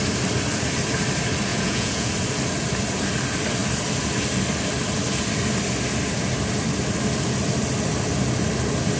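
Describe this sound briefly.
Sliced beef sizzling steadily in hot olive oil, stirred with a wooden spatula that scrapes and ticks lightly now and then.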